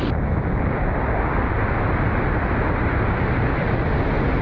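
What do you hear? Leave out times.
Steady rushing wind buffeting a camera microphone during a BASE jump freefall along a cliff face.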